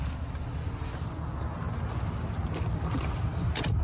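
Steady low rumble, with a few light plastic clicks and a thump near the end as a fold-down floor cup holder at the back of a pickup's centre console is flipped.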